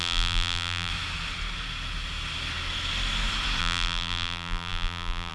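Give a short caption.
Vehicle engine running steadily under load on a climbing road, with wind rushing over the action-camera microphone.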